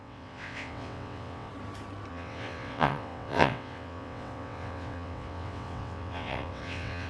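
Two sharp knocks about three seconds in, half a second apart, as a ceramic baking dish is handled on a glass hob, over a steady low kitchen hum.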